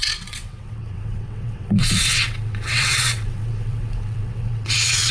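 Aerosol spray can with a straw nozzle hissing in four short bursts, each under a second, sprayed into the seized gear housing of a spinning reel to free its stuck parts.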